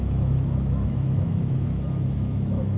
Binckhorst, Laak, The Netherlands - Pipe
Recording through a big pipe.
Plutostraat, Laak, The Netherlands, 21 May 2012